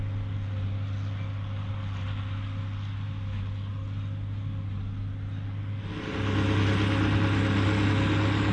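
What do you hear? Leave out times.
Ford TW-30's turbocharged six-cylinder diesel engine running steadily under load while pulling a New Holland 4860S large square baler, with the baler's machinery running.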